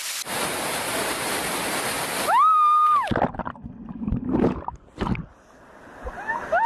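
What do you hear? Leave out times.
Kuang Si waterfall cascade rushing steadily.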